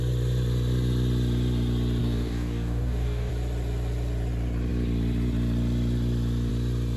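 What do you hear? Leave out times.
Kawasaki Z900's 948 cc inline-four engine idling steadily through an aftermarket carbon slip-on silencer.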